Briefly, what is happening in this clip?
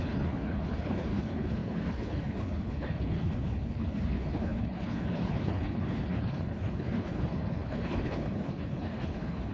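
Freight cars of a manifest train rolling past, steel wheels on the rails making a steady rumble that holds evenly throughout.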